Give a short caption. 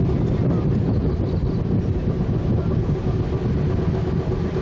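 Steady rumble with a constant mechanical hum inside a Komagatake Ropeway aerial tramway cabin as it runs downhill along its cables.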